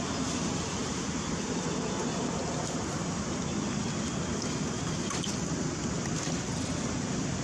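Steady outdoor background noise with no clear source, broken by two short sharp clicks about five seconds in and a fainter click about a second later.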